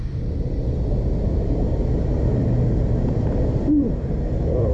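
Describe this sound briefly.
Steady low rumble, like a motor running at a distance, with a brief pitched wavering sound over it.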